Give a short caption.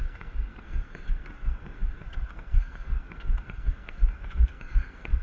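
Running strides.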